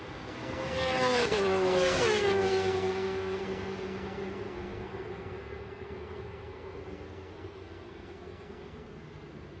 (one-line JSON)
{"title": "Brands Hatch GP Circuit, West Kingsdown, Longfield, UK - WSB 1998 ... Supersports 600s ... FP3 ...", "date": "1998-08-01 12:30:00", "description": "WSB 1998 ... Supersports 600s ... FP3 ... one point stereo mic to minidisk ...", "latitude": "51.36", "longitude": "0.26", "altitude": "151", "timezone": "Europe/London"}